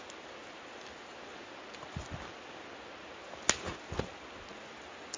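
Handling noise from a rope worked by gloved hands: scattered sharp clicks and a few light knocks over a steady faint hiss. The sharpest click comes about three and a half seconds in.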